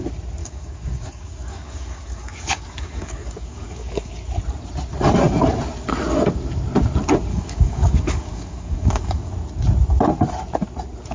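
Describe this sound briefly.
Sharp knocks and clatter of a wooden 2x4 bed frame being handled.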